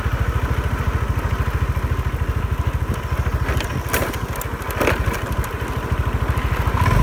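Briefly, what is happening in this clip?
Riding on a scooter: wind rumble on the microphone and the scooter's engine humming.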